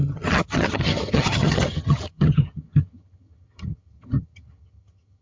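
Handling noise close to the microphone: a hand rubbing and scraping against the recording device for about two and a half seconds, followed by a few light, separate taps and knocks.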